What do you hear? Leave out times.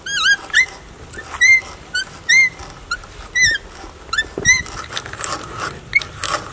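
Hand brace boring an auger bit into a log.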